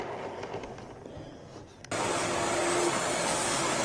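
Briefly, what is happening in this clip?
Model electric train running on the layout.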